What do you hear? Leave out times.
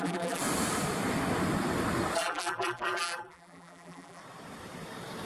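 Heavy trucks' diesel engines running as the trucks drive slowly past.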